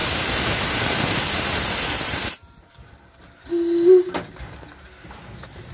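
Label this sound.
steam locomotive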